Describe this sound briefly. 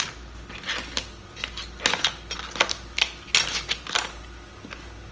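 Cooked mud crab claws being cracked and eaten.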